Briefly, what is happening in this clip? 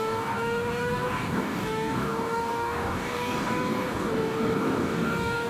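Honda CBR600RR's inline-four engine accelerating hard at full throttle, over wind rush from riding on the bike. The pitch climbs in each gear and drops sharply at each quick upshift.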